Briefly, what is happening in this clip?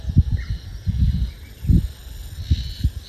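Outdoor wind rumbling on the microphone in irregular gusts, with faint birdsong or insects.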